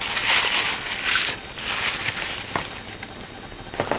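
Clear plastic bag crinkling and rustling in a few short bursts as it is handled, with a couple of light taps between them.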